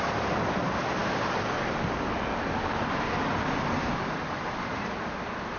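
Road traffic noise: a steady rush of tyres and engines that swells in the first second and slowly eases toward the end, as of a vehicle passing.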